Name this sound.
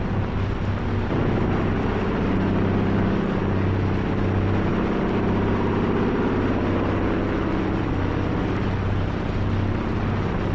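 airplane engine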